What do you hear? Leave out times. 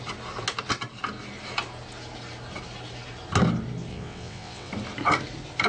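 Clicks and snaps of wire connectors and small hoses being pulled off a furnace gas valve by hand.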